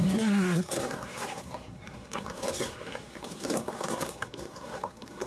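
A man handling and eating a snack: scattered crinkling and crunching. A short low voiced sound, rising and falling, comes in the first second.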